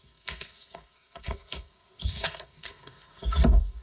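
An oracle card deck being shuffled and handled, with short card flicks and rubs several times, then a louder knock near the end as the deck goes down on the table.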